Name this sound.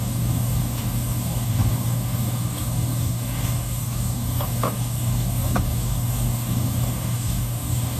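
hum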